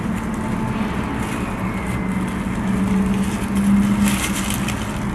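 Steady background hum with a low, even drone, and a few faint rustles a little over three and a half seconds in as hands handle the sushi fillings on the bamboo rolling mat.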